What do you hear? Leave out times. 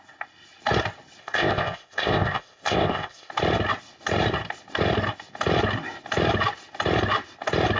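Vintage Stihl 045 AV two-stroke chainsaw being pull-started over and over.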